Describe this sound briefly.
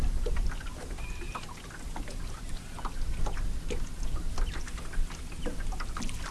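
Choppy water lapping and splashing against the hull of a small boat, with many small irregular slaps, over a steady low wind rumble on the microphone.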